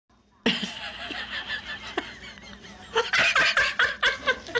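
A person laughing: snickering at first, then a run of quick repeated laughs from about three seconds in.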